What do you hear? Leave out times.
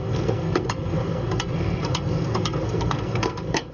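A steady low machine hum throughout, with frequent sharp metallic clicks as a screwdriver tightens the wire terminal screws on an air conditioner's contactor.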